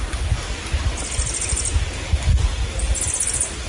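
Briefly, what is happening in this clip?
Uneven low wind rumble on the microphone.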